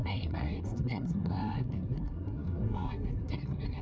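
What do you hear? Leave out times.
Steady low rumble of engine and road noise inside the cabin of a Mini Cooper S (R53) driving at speed, with a woman's voice over it.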